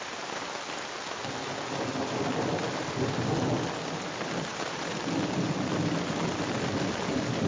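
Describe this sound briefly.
Heavy rain falling steadily on lake water and foliage.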